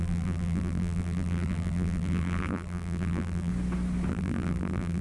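Steady, unchanging engine drone, a constant low hum with a noisy hiss over it.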